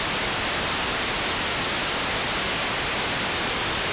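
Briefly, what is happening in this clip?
Loud, steady static hiss from an analog FPV video link's receiver picking up no signal from the quad.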